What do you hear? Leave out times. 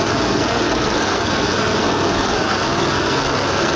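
Rescue helicopter hovering close by: a loud, steady din of turbine and rotor, with a choppy low beat from the blades underneath.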